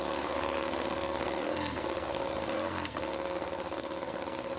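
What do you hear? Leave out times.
Aprilia RS-GP MotoGP bike's four-cylinder engine, first running at a steady speed.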